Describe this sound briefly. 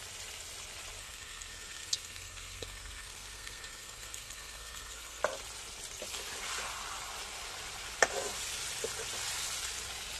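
Fried fish pieces sizzling in oil and masala in a kadai over a wood fire, a steady hiss, with a few sharp clicks scattered through it.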